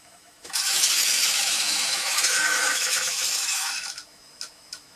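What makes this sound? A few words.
point motor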